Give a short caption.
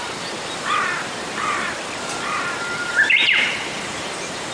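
Japanese bush warbler (uguisu) singing.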